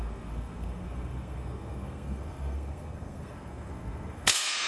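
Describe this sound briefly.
A steady low hum.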